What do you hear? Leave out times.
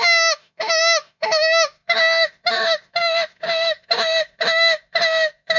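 A hand-blown goose call sounding spit notes: a run of short, clipped honk-like notes.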